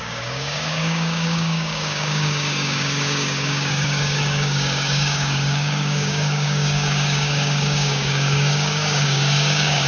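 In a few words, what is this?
truck engine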